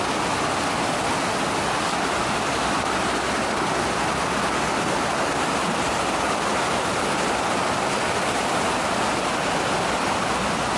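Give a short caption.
Steady rushing of a creek's water over rocks, an even hiss with no break.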